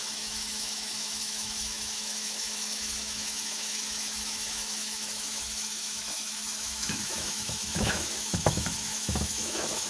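Scrambled eggs sizzling steadily in oil in a frying pan. From about seven seconds in, a spatula scrapes and knocks against the pan as the eggs are stirred.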